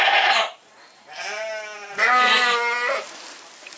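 A nanny goat in labour bleating loudly while straining to give birth: one call breaks off under a second in, then a longer, quavering bleat lasts about two seconds.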